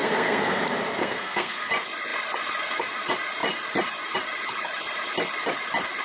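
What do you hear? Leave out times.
A forge hissing steadily while it heats steel rebar.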